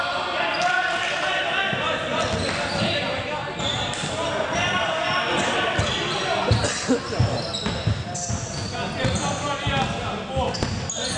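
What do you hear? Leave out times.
A basketball bouncing on a hardwood gym floor, a few scattered bounces, with players' voices calling out, all echoing in a large hall.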